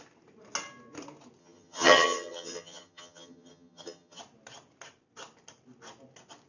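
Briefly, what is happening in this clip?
A metal utensil scraping the seeds and pulp out of a halved kalabasa squash in quick, repeated strokes, with clinks against a metal bowl.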